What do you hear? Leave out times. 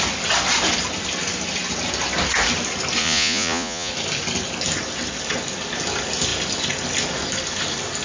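Bath faucet running into a partly filled bathtub, a steady rush of water, with scattered short splashes and knocks as a serval paws in the water after fish.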